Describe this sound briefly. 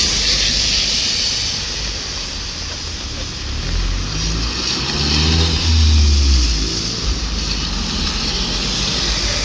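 Cars passing on a rain-soaked street, their tyres hissing on the wet road as each swells and fades, several in turn.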